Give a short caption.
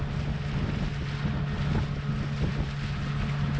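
Boat motor running steadily under way, a constant low hum with wind buffeting the microphone.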